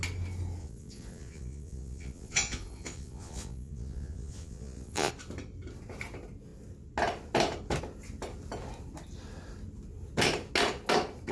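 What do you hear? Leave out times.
Scattered sharp metal clinks and knocks from handling the Honda Ape 100's front brake caliper and its fittings by hand.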